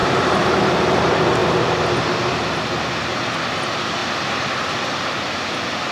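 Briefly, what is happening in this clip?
Road traffic.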